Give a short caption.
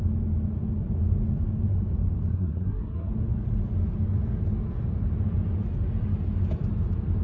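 Steady low rumble of a car driving on a motorway, heard from inside the cabin: tyre and engine noise.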